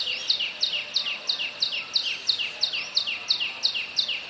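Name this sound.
bird call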